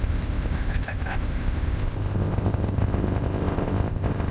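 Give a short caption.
Strong gale-force wind buffeting the microphone.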